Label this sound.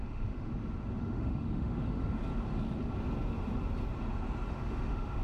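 glider airflow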